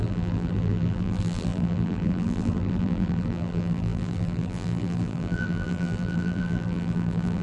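Toronto Rocket subway train heard from inside the car as it slows along the station platform: a steady low rumble of wheels and running gear. About five seconds in comes a thin, high-pitched whine that lasts about a second and a half.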